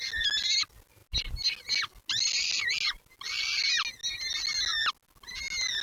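Peregrine falcon chicks giving wheezy, high begging calls while being fed: a run of about seven calls, each under a second, many ending in a falling pitch.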